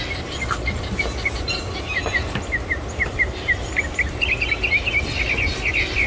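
A bird calling outdoors: a series of short high chirps that start sparse and come faster and denser toward the end, over a low steady rumble of wind or background noise, with a couple of faint clicks.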